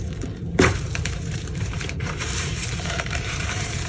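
A sharp single click about a second in as a clutch purse's metal clasp snaps open, followed by faint rustling as the purse is handled.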